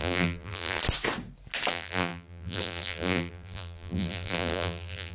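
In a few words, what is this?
slime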